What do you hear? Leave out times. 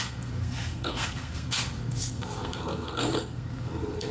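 1/10-scale RC rock crawler creeping over wooden blocks: the 35-turn brushed motor and gear transmission whir faintly at crawl speed while the tyres and chassis knock and scrape against the wood in a string of sharp knocks.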